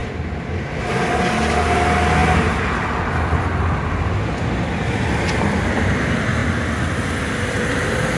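Road traffic noise: a car passing on the street, its tyre and engine rush swelling about a second in and then holding as a steady background rush.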